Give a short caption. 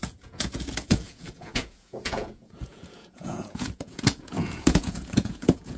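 A taped cardboard parcel being handled and turned over on a carpeted floor.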